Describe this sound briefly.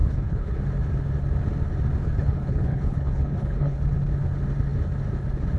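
Steady engine and road noise of a car cruising at highway speed, heard from inside the car: an even low rumble.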